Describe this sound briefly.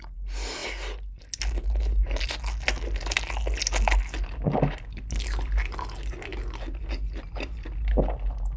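Close-miked crunching and chewing of crispy sauced fried chicken, with sticky mouth sounds between bites.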